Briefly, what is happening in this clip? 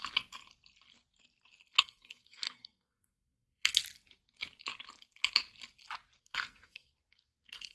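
Close-miked eating sounds: bites into a sauce-glazed roast chicken leg and wet chewing, in clusters of crisp crackling clicks.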